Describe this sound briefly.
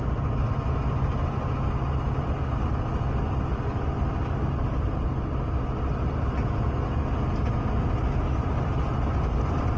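Bus engine and road noise heard from inside the passenger cabin while the bus drives along, steady and low-pitched throughout.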